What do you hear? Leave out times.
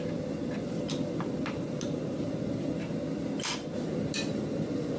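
Metal-on-metal clinks and clanks from tongs and a blacksmith's post vise as a red-hot steel workpiece is set in the jaws and clamped: scattered light clicks.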